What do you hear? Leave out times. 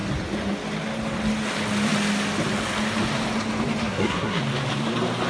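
Several jet skis running close offshore, their engines rising and falling in pitch as they throttle and turn, over small waves washing onto the beach.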